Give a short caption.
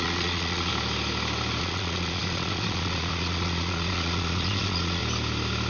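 Swaraj 735 tractor's diesel engine running steadily under load as it pulls an implement through a flooded paddy field, heard from the field edge.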